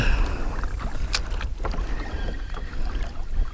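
Wind rumbling on the camera microphone, with scattered light clicks and knocks from the spinning reel and fishing gear on a kayak.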